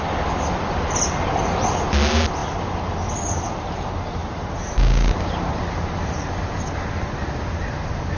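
Outdoor ambience: a steady background hiss with faint bird chirps, broken twice by a loud, short thump, about two seconds in and again about five seconds in.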